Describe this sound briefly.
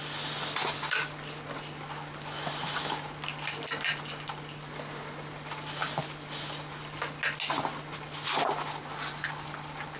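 Shih Tzu puppy's jaws snapping shut as it bites at soap bubbles.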